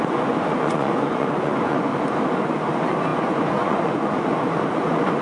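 Steady cabin noise of an Airbus A319 in flight: the even rush of engines and airflow heard from a window seat.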